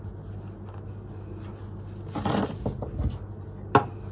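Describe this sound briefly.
Hand stitching: needle and thread drawn through fabric.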